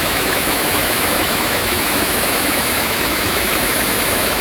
Balian River., Xizhi Dist. - Stream of sound
Stream of sound
Sony PCD D50
Xizhi District, New Taipei City, Taiwan, 16 July